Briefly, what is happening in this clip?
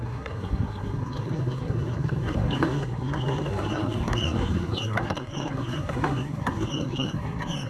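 Motorbike running along a rough dirt road, with wind buffeting the microphone and the knocks and rattles of the jolting ride.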